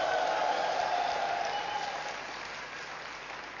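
Theatre audience applauding and cheering in reply to a greeting from the stage, loudest in the first second or two and then slowly dying down.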